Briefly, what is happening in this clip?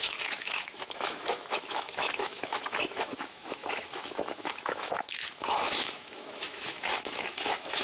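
Close-up eating sounds: crunchy bites and chewing of crispy fried food taken off a skewer, full of sharp crackles.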